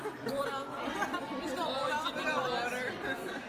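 Chatter of many people talking at once around the tables of a busy dining room, in a large reverberant room.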